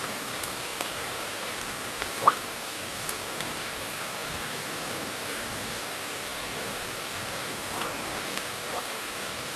Ljungskile, Sweden - Ivarsbo Sjö - binaural
the quietest place; recorded with OKM II with Zoom H4n
November 2017